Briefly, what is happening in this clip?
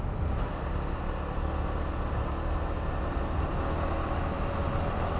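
Motorcycle engine running steadily while riding, with a low rumble and wind noise on the microphone.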